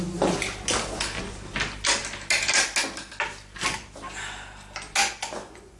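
Wooden wardrobe being opened and things shifted about on its shelves: a quick string of small clicks and knocks, with a few sharper knocks around the middle, dying down near the end.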